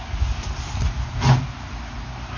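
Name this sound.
breathing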